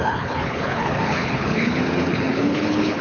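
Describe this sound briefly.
Busy city street ambience: traffic running with voices in the background.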